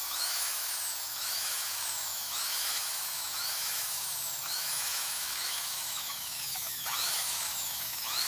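Handheld electric rotary tool spinning a wire cup brush against the aluminium cylinder block of a Yamaha Sniper 135, scrubbing carbon and gasket residue off the metal. A steady high motor whine mixed with wire scratching, its pitch rising and falling about once a second.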